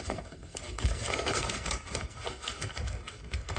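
Paper banknotes rustling and crinkling softly as they are handled and slipped into a clear plastic binder pocket, with scattered faint ticks.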